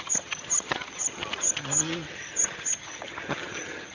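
An insect chirping in short, high, evenly repeated notes, about two to three a second, stopping about three seconds in, over soft footsteps and scuffs on a grassy, stony trail. A brief voice sound about two seconds in.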